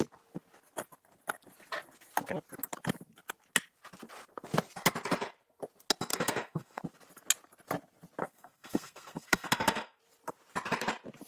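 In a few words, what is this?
hammer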